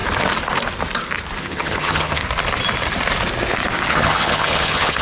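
Mountain bike tyres rolling and crunching over loose gravel through a turn, with scattered small clicks and grit pops and a louder stretch of hiss a little after four seconds in.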